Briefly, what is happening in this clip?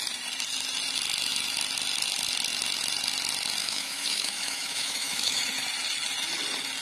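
Small electric toy motor running a homemade model tractor's plastic gear train with a steady whine, in a gearbox the uploader says has gone bad.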